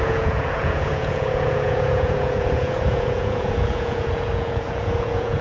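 ACA Penetrator-50 (P-50) rotating tornado siren sounding the attack signal: a steady siren tone that drifts only slightly in pitch.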